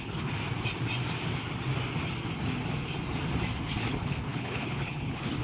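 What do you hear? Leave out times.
Locomotive-hauled train passing at speed.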